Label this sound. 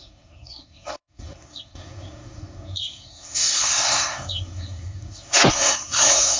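bird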